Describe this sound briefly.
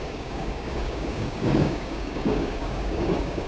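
Steady rumble of a WMATA 7000-series metro car running along the track, heard from inside the car.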